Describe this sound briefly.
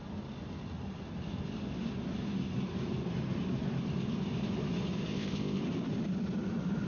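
Two Vienna U-Bahn trains passing each other on line U4, one pulling away from the station and an older U-series train arriving.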